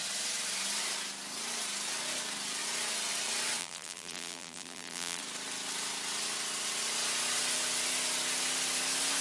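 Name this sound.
car engine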